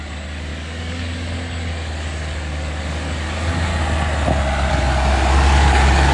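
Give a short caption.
Dacia Duster 4x4's 1.5 diesel engine pulling uphill as the car drives up a gravel forest track, passes close by and climbs away.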